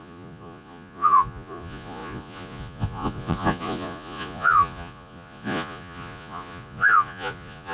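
German Shepherd giving three short, high yelps that fall in pitch, spaced a few seconds apart, while being rough-played with. Between them come rubbing of fur and gloves and a few sharp knocks from the handling.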